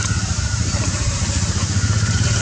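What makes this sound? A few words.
engine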